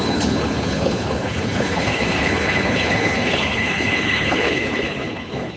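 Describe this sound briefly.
Rhaetian Railway Allegra electric train running close past into the station, its wheels squealing on the curve.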